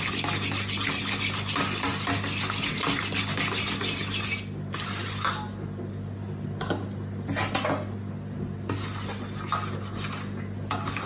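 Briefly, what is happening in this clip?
Metal spoon stirring coconut milk powder into hot water in a stainless steel bowl, clicking and scraping against the bowl's sides at an irregular pace. The mix is being dissolved to make coconut milk.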